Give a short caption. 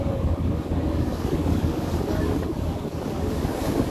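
Passenger ferry under way: its engine hums steadily and low while water rushes along the hull and wind buffets the microphone.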